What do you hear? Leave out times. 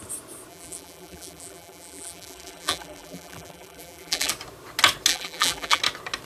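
Typing on a smartphone's on-screen keyboard.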